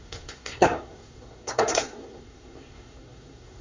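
Steel rod clicking and clinking against the steel rollers and guide plates of a rod bending jig as it is bent round and taken out. A run of sharp clicks in the first second is followed by a louder cluster of metallic clinks with a short ring about two seconds in.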